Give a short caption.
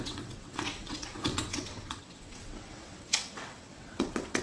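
Irregular light clicks and knocks of a transistor clock radio being dismantled by hand: the circuit board and wiring lifted out of the plastic case.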